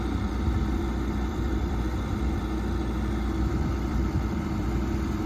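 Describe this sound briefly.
John Deere 9650STS combine's diesel engine and threshing machinery running steadily while harvesting soybeans.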